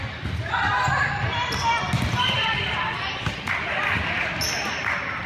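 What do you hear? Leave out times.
A futsal ball being kicked and bouncing on a hardwood gym floor, short thuds scattered throughout, with indistinct voices calling out at several points.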